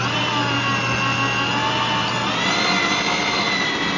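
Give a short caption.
Half-inch electric drill, not a hammer drill, boring into a concrete block foundation wall with a lengthened bit.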